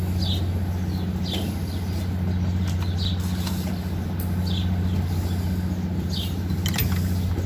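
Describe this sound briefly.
Steady low machine hum.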